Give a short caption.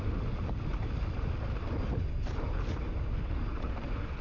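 Wind rushing over a helmet or handlebar camera microphone, with the rolling and rattling of a mountain bike over dry dirt and rock and scattered sharp knocks from bumps.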